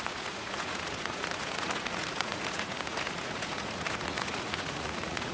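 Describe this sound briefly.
Steady rain falling, heard from under an umbrella.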